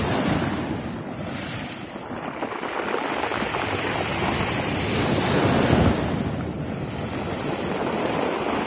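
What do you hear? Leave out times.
Sea waves breaking against a stone seawall and washing over a pebble shore, a continuous rush of surf that swells and ebbs with each wave.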